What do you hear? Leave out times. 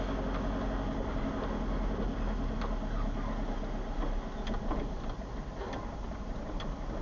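A car driving along a street, heard from inside: steady engine and tyre noise with scattered light clicks and knocks.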